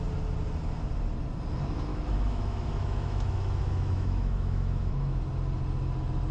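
Freightliner semi truck's diesel engine running with its engine brake (Jake brake) on to slow the truck, heard from inside the cab as a steady low drone.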